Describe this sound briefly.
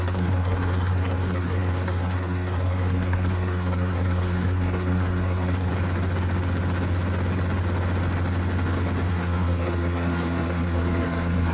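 Single-engine high-wing light airplane in flight, heard from inside the cabin: the engine and propeller make a steady, unchanging low drone with a few steady higher tones over it.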